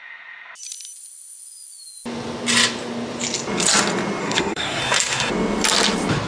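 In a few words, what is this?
build plate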